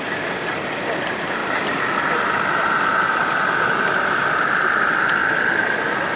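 Model railway train, a blue-and-grey diesel multiple unit, running close past on the layout. It makes a steady whirring of motor and wheels on track that grows louder about one and a half seconds in, over a constant background of hall noise.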